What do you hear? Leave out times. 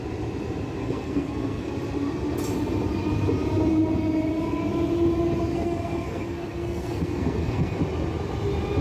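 Electric multiple-unit (EMU) local train running past close by: a steady rumble of wheels on rails with sharp clicks, and the whine of its electric traction motors sliding up and down in pitch.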